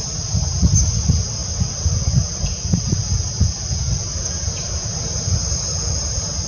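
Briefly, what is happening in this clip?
Steady high-pitched insect chorus droning without a break, over a low, uneven rumble.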